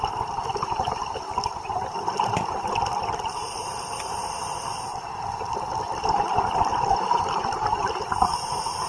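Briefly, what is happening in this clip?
Scuba regulator breathing heard underwater.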